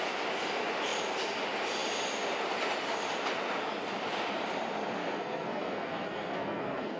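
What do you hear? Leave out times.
R143 subway train pulling out of a station: the traction motors' whine holds one pitch.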